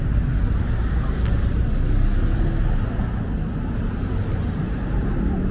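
City street ambience: a steady low rumble of road traffic, with passers-by's voices coming in near the end.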